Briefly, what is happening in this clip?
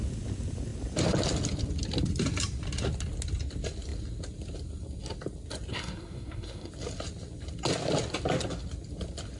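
Dry wood being broken and handled on stones: about half a dozen loud, sharp cracks of snapping branches, with smaller knocks and rustles between them.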